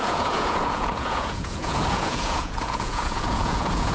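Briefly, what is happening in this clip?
Wind rushing and buffeting over the microphone during a downhill ski run, with skis scraping over the snow; the noise swells and eases in gusts.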